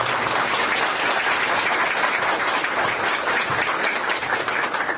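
Audience applauding steadily with many hands clapping, the applause beginning to die down at the very end.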